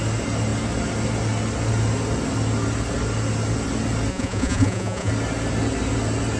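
Steady low hum with an even hiss from the aquarium's running life-support machinery: the pumps, filters and ventilation of the tanks.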